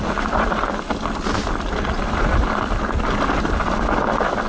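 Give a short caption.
Mountain bike rolling down a rough, stony trail.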